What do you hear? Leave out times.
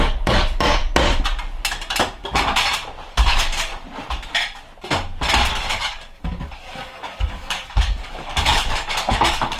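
Hammer striking nails into charred pine ceiling boards overhead, in runs of rapid blows with pauses between them.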